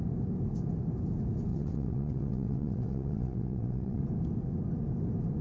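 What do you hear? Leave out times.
Steady airliner cabin noise in flight inside an Airbus A350-900: an even low rush of airflow and engine noise, with faint small ticks now and then.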